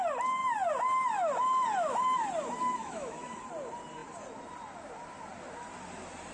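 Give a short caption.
Police vehicle siren sounding a fast repeating wail.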